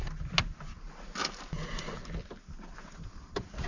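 Handling noises as foam cushions are laid onto a plywood bed platform inside a minivan: soft rustling with a few scattered light knocks.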